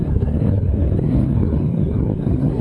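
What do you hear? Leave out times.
Steady low rumble of wind buffeting the microphone of a bicycle-mounted camera while riding at speed, with traffic noise from the road mixed in.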